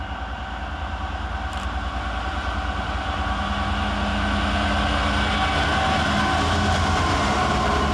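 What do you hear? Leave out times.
GB Railfreight Class 66 diesel locomotive passing.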